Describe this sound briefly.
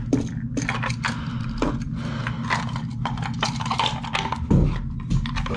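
Handling noise from a gray plastic electrical box and its yellow cable being worked up into a hole in thick ceiling drywall: scattered small clicks, rattles and scrapes, with a few dull thumps. A steady low hum runs underneath.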